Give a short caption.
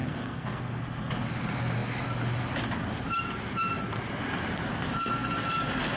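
Electric garage door opener raising a wooden sectional garage door.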